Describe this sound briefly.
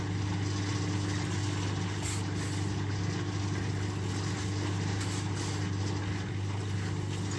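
Portable drum concrete mixer running steadily, its drive giving a constant low hum.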